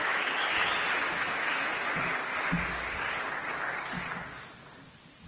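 Audience applauding, dying away about four and a half seconds in.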